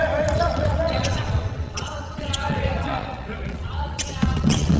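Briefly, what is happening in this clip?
A basketball bouncing repeatedly on a hard sports-hall court, with players' voices calling out indistinctly during play.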